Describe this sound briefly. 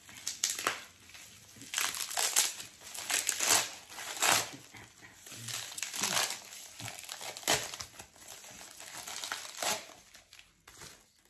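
Plastic bubble wrap crinkling and rustling in irregular bursts as a bottle is unwrapped by hand.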